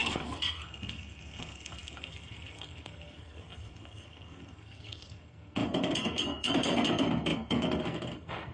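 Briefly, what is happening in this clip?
A metal slotted spoon clinks and scrapes against a steel pot and frying pan in several bursts of clatter as fried chonge pastries are moved from hot oil into sugar syrup.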